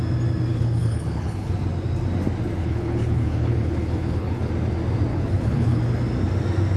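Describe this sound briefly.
Volksbus 18.280 OT city bus's rear-mounted MAN D08 inline-six diesel heard from the cabin, running under way with a thin high whistle that rises and falls with engine speed. The whistle is put down to the air-conditioning belt, though it could be the turbo.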